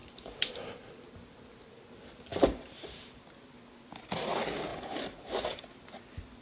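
A taped cardboard shipping case being handled and turned over by hand: a sharp tap about half a second in, a thump about two and a half seconds in, then a stretch of cardboard scraping and rubbing.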